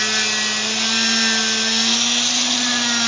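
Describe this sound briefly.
Handheld rotary grinder running at high speed with an abrasive bit, grinding and polishing inside a port of an aluminium cylinder head. The steady whine wavers a little in pitch as the bit is worked against the metal.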